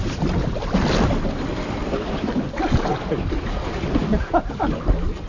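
Wind buffeting the microphone and sea water lapping against the hull of a small fishing boat, with a couple of faint knocks.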